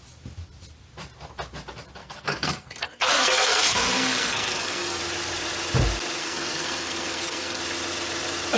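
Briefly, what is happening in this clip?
A 300,000-mile 2009 Ford Taurus's 3.5-litre V6 is started after a few light clicks and knocks.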